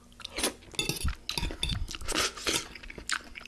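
A person chewing a mouthful of cheesy broccoli close to the microphone, a run of irregular crunchy bites and chews.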